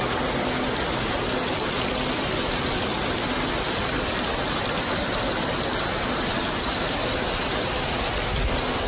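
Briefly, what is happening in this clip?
Rain falling during a tropical thunderstorm, a steady hiss.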